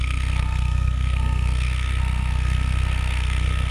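Multirotor drone's motors and propellers hovering, heard through the camera mounted on it: a steady low hum with a hiss above it, and a short beep repeating about once a second.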